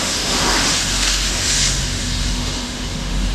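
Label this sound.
skis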